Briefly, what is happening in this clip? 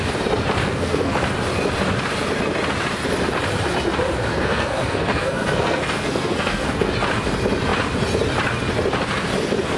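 Double-stack container freight cars rolling past close by: a steady rumble of wheels on rail with a continuous clickety-clack of wheels crossing rail joints.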